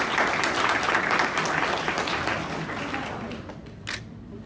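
Audience applause, starting at once and fading away over about three seconds.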